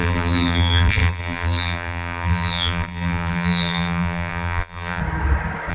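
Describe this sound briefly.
Birds calling.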